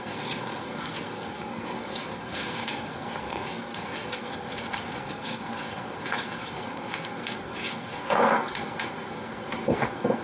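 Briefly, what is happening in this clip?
Hands handling paper booklets and cardboard packaging: scattered light rustles, taps and knocks.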